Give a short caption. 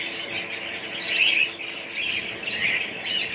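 Dense, unbroken chirping and squawking from many caged birds, with a steady low hum underneath.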